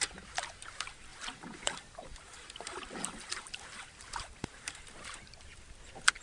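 Small fishing boat drifting on the water: irregular light clicks and knocks over a faint steady low hum.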